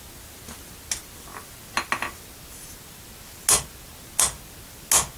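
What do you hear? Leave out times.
Blacksmith's hand hammer striking a red-hot bar held in tongs on an anvil, bending the curve of a forged heart.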